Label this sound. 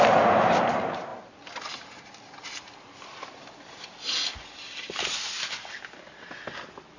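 fabric rustling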